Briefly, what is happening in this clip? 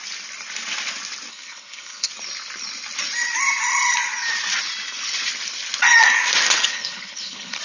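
Domestic chickens: a rooster crowing a few times, with hens clucking in between.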